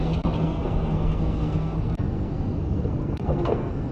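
A heavy diesel engine running steadily with a low hum, over a continuous bed of outdoor noise; the hum drops away about halfway through.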